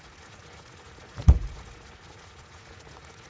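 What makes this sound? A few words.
sound effects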